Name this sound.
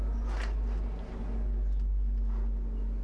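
power adapter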